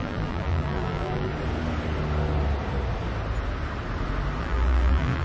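City street ambience: a steady wash of road traffic with a low engine rumble, getting somewhat louder near the end.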